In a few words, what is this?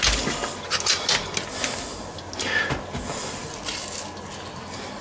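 plastic packaging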